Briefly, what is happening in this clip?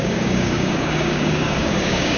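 Steady engine and road-traffic noise beside a heavy truck.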